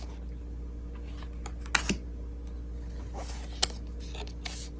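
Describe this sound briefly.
Soft swishes and taps of small cardstock oracle cards being slid off the deck and laid over one another by hand, scattered and quiet.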